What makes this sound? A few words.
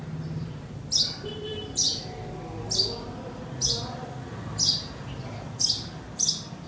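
house sparrow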